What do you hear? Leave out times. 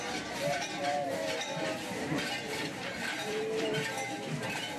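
Bells clinking and jangling without a break, with a few scattered calls over them.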